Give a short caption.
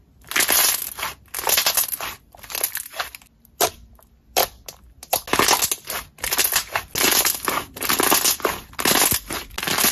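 Slime being poked and squeezed by hand.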